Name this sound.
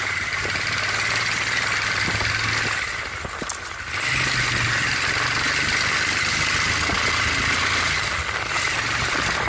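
vehicle engine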